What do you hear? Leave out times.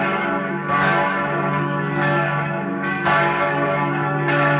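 Full peal of four swinging bronze church bells, cast by Hamm of Staad and tuned to C♯, E, F♯ and G♯, heard close up in the belfry.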